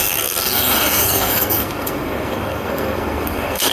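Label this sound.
pry card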